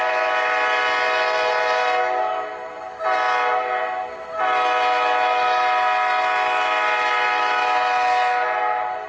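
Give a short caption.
A diesel locomotive's air horn sounds the grade-crossing signal: two long blasts, a short one.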